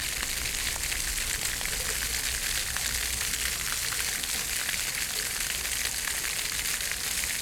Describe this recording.
fointain at Neukölln ship canal, property of nearby hotel Estrel. Sonic exploration of areas affected by the planned federal motorway A100, Berlin. (Sony PCM D50, DPA4060)